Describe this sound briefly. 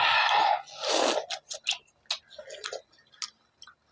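Several people biting into and chewing juicy raw watermelon slices.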